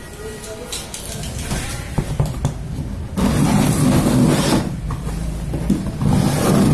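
Large scissors scraping along and cutting the packing tape on a cardboard box, in two stretches of scraping noise: one starting about three seconds in and another near the end.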